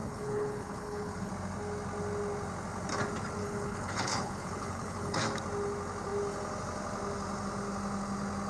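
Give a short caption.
Komatsu PC128UU-1E excavator's S4D102E four-cylinder diesel engine running steadily at idle, with a few sharp knocks over the top.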